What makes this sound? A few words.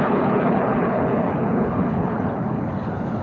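rocket launch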